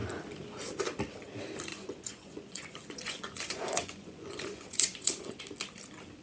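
Boiled crab leg shells being cracked and picked apart by hand, a run of small crackles and snaps, the sharpest about four and a half seconds in and again near the end, with eating sounds between.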